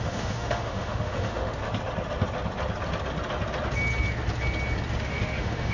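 An engine running steadily; about three and a half seconds in, a Komatsu forklift's reversing alarm starts beeping, a single high tone repeating at an even pace of a little under two beeps a second as the forklift handles a pallet of cement bags.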